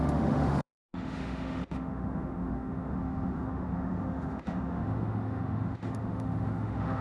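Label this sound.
fire truck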